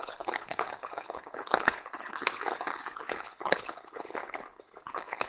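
Heavy rain pattering on a tarp shelter: a dense, uneven run of small ticks, with a few louder sharp pops scattered through.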